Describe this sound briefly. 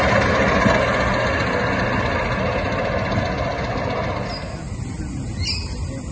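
A 5-inch gauge live steam model of an LNER B1 locomotive running along the track and moving away, its sound fading steadily.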